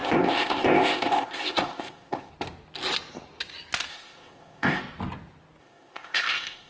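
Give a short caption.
Stanley Yankee spiral-ratchet screwdriver pumped to drive a screw into a cedar plank.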